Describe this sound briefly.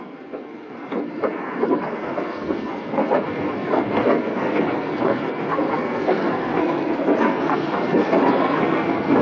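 Steam locomotive working a train.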